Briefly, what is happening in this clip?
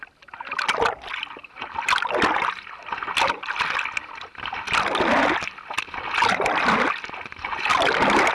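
River whitewater splashing around and over an inflatable raft.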